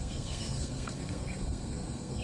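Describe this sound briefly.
Bass boat sitting on open water: a steady low rumble of wind and water against the hull. Occasional light clicks come from the angler's rod and tackle as he casts and works the lure, and there are a few faint, quick high chirps.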